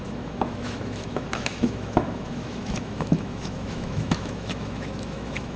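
Plastic bench scraper cutting through bread dough and tapping against a stainless steel worktable, with gloved hands handling the dough: irregular sharp clicks and taps over a steady background hum.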